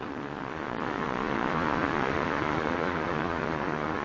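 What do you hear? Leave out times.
A car driving past on the street.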